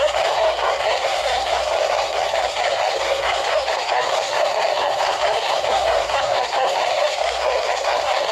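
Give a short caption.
Steady static hiss, even and unbroken, with a faint rapid flutter in it.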